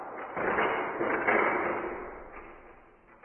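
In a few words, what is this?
cat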